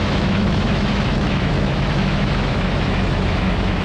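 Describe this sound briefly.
Citabria 7KCAB's four-cylinder Lycoming engine and propeller running in a steady drone as the plane rolls across a grass airstrip.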